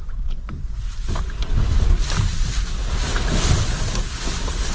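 Wind buffeting the microphone in a low rumble, with scattered knocks and rustling as a plastic kayak is dragged out of the water onto a grassy bank.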